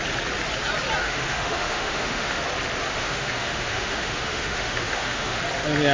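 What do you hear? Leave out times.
A steady rush of falling water from an indoor water feature, with faint voices of other people in the background.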